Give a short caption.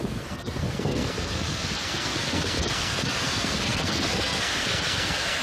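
Heavy beach-break surf crashing and washing up a shingle beach, with strong wind buffeting the microphone.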